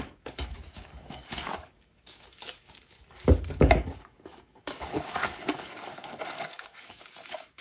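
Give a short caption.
Packaging being handled and opened: irregular crinkling, rustling and tearing of wrapping.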